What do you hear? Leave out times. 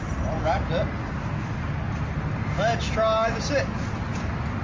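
Steady low rumble of road traffic. A few short voice sounds come over it.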